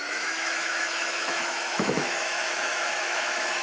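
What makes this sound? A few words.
heat tool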